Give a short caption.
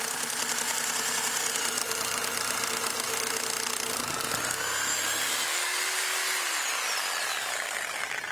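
Corded reciprocating saw running continuously, its long blade cutting through a car tire's rubber and internal steel toward the aluminum rim.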